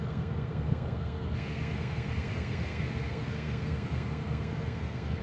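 A large engine running steadily: an even low rumble with a constant hum.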